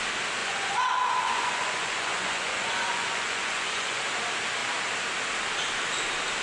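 Steady rushing background noise of an indoor badminton hall during a rally, with a short squeak about half a second in.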